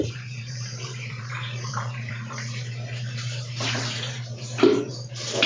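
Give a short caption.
Water running from a handheld shower hose and splashing onto a tiled floor, over a steady low hum. A few short thumps and bumps break through.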